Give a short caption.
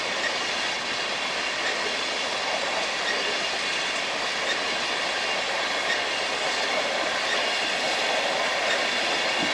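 Freight train cars rolling past on jointed rail, a steady rolling clatter of steel wheels with faint, steady high-pitched tones over it.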